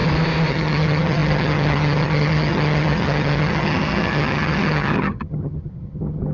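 Small drone's motors and propellers buzzing loudly with a steady hum, picked up by its own onboard camera microphone. The motor noise cuts off suddenly about five seconds in, as the drone comes to rest upside down, leaving wind buffeting the microphone.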